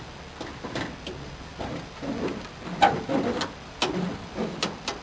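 Steel cab door of an old pickup truck being worked by hand: a run of sharp metal clanks, knocks and rattles, the loudest about three seconds in.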